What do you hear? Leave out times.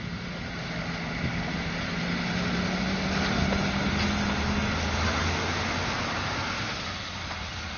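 A MAN TGM fire engine's six-cylinder diesel runs and pulls away, its engine note rising as the truck accelerates.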